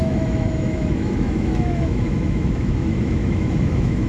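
Inside the cabin of a Boeing 737-800 rolling on the ground: the CFM56 engines and the airframe give a loud, steady rumble, with a thin steady whine above it.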